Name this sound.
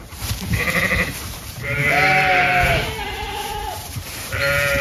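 sheep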